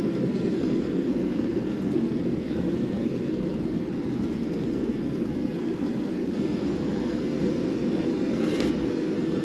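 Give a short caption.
Steady cabin noise of a Boeing 737-800 taxiing: its CFM56 turbofans running at taxi power, heard as a low, even rumble through the fuselage.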